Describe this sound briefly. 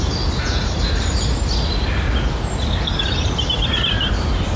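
Spring songbird chorus: several small birds singing and chirping at once, over a steady low rumble.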